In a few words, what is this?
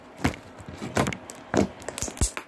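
slime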